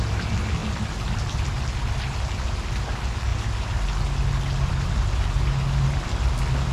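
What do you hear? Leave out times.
Heavy-nap paint roller rolling water-thinned paint onto a textured stucco wall: a steady, even noise with no break, over a low hum.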